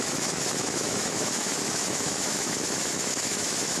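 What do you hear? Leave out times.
Heavy hailstorm: hailstones and rain pelting down in a dense, steady crackle of many small impacts.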